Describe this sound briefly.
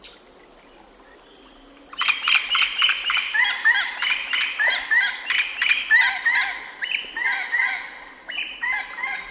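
Wild parrots calling in bouts of rapid, repeated notes.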